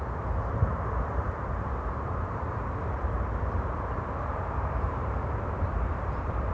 Contención Island Day 20 outer southwest - Walking to the sounds of Contención Island Day 20 Sunday January 24th
The Drive Moor Place Woodlands Oaklands Avenue Oaklands Grandstand Road Town Moor High Street Moor Crescent The Drive
A mix of ash hawthorn and oak
A robin moves through
the dense branches of the hawthorns
A tit calls one carrion crow
Bright sunshine bounces off frosted grass.
A plane takes off
four miles away and clearly audible
Walkers climb the hill
up and more circumspectly down